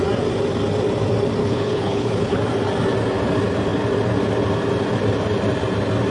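Handheld gas blowtorch burning with a loud, steady rushing flame and a steady hum while it heats a small piece of jewellery on a charcoal bed.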